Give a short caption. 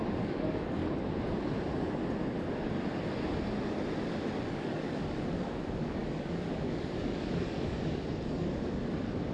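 Steady ocean surf on the beach, with wind rumbling on the microphone.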